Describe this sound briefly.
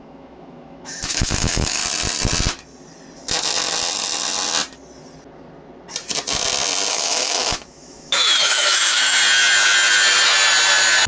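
Grinder beveling the ends of steel tubes, its motor whining steadily with brief dips.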